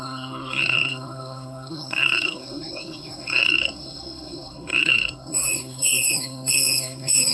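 Frogs calling: a short call repeated about every second and a half, then, about five and a half seconds in, a quicker run of four higher calls that drop in pitch, over a steady low drone.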